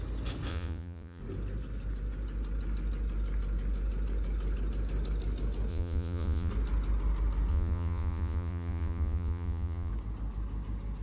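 A vehicle engine idling with a steady, rapid pulsing rumble. There is a brief hissing burst about half a second in, and the sound cuts off suddenly near the end.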